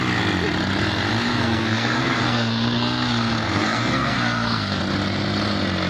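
Two 70 cc motorcycle engines held at high revs, straining against each other on a tow rope; their pitch wavers up and down as the revs rise and fall.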